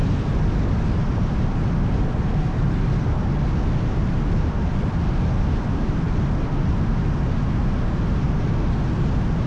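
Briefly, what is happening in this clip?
Steady low rumble of a car on the move: road and wind noise picked up by an action camera mounted on the outside of the hood, with its wind-reduction audio switched on.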